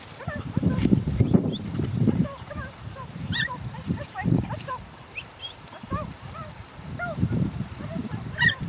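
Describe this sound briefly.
A group of dogs and puppies barking and yelping at a distance, in short scattered calls, with bursts of low rumble in between.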